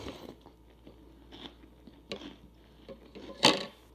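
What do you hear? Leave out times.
A person biting and chewing crunchy food: irregular crunches and small mouth clicks.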